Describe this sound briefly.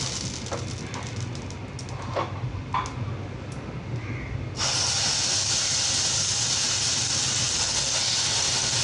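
Mustard-seed spice paste frying in hot mustard oil in a pan.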